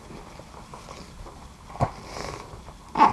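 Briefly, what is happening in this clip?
Handling noise from a mountain-bike tyre being worked onto its rim by hand.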